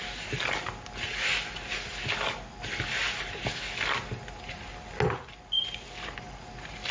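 Gloved hands kneading dough in a mixing bowl: irregular rubbing, squishing strokes with light knocks against the bowl, and one sharp knock about four and a half seconds in.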